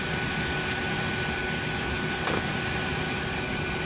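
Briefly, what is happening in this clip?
Steady hum and hiss inside an Embraer 190 airliner's cabin on the ground.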